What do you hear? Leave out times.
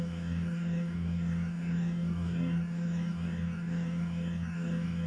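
Motorboat engine running steadily at a constant speed.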